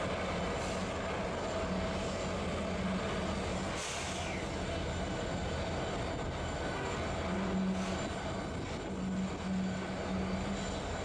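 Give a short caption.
Union Pacific 4014 Big Boy steam locomotive standing under steam: a steady rush of venting steam with a low rumble, and a low hum that swells and fades several times.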